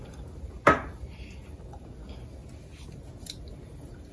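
Knife slicing through smoked brisket on butcher paper, with faint scrapes and clicks and one sharp knock about a second in.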